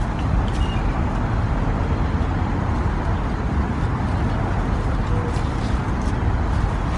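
Steady outdoor background noise with a low rumble, and a couple of faint high bird chirps about a second in and near the end.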